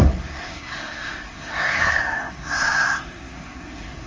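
A short thump just after the start, then two breathy huffs about a second apart, each lasting about half a second, from a child.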